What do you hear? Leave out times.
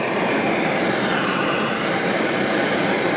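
Handheld gas torch flame hissing steadily while heating a steel fuel tank seam for lead-free soldering.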